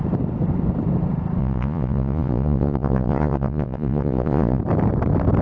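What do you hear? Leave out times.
Royal Enfield Bullet motorcycle running on the move, with heavy wind buffeting on the microphone.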